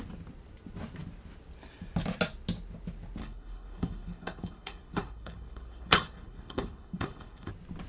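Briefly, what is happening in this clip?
Irregular small plastic clicks and taps as a flathead screwdriver is worked along the seam of a netbook's plastic bottom cover to pry its snap-in clips loose, with one sharper, louder click late on.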